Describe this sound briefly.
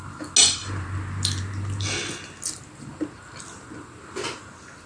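Metal spoon and fork clinking and scraping against a bowl while noodles are eaten.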